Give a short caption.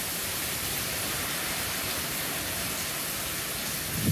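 Hurricane rain falling hard in strong wind, an even steady hiss.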